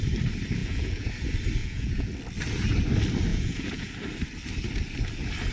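Yeti SB150 mountain bike ridden down a rocky dirt trail: tyres rolling over dirt and rock, with the bike rattling and heavy wind noise on the camera's microphone.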